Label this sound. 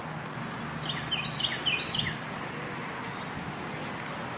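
bird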